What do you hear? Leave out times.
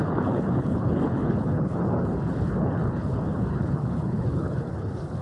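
Jet noise from a formation of U.S. Air Force F-16 fighters flying past.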